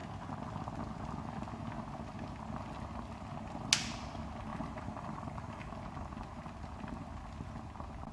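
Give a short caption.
Tepoinn mini portable handheld garment steamer running, a faint steady boiling hiss of steam.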